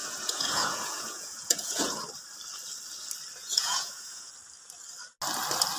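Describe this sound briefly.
Chicken curry sizzling in a steel kadai over a wood fire just after water has been added, with a spatula scraping against the pan a few times as it is stirred. The sound comes in short stretches that cut off abruptly.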